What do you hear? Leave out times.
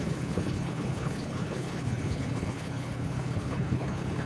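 A motor vehicle's engine running steadily, a low even hum with road and wind noise over it and no change in speed.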